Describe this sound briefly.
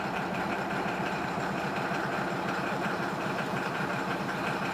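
Small diesel shunting locomotive's engine idling steadily with a rhythmic knock.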